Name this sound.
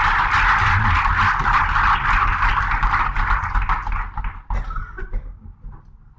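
applause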